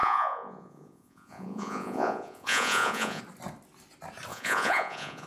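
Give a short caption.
A dog barking repeatedly in uneven bursts.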